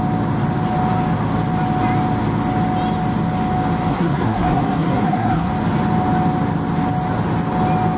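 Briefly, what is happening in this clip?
Harbourcat ferry's diesel engines running steadily under way, a droning hum with a high whine.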